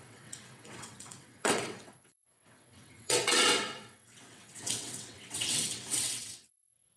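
Washing up at a steel kitchen sink: tap water running, with two sudden metallic knocks of an aluminium saucepan and its lid being handled, the second the loudest.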